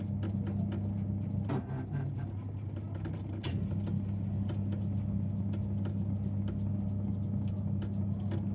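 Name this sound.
washing machine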